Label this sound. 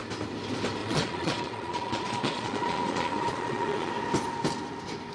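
train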